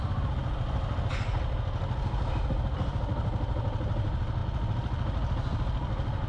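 Motorbike engine running steadily while riding, with road and wind noise, and one short click about a second in.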